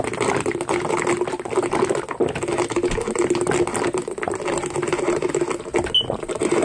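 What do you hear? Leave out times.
A person chugging water from a half-gallon plastic bottle: continuous rapid gulping as the water flows from the bottle.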